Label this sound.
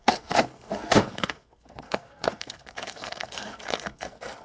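cardboard box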